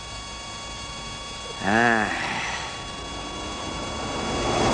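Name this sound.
vehicle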